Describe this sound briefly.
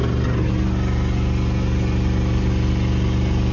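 Straight-piped tractor engine running steadily under load while seeding.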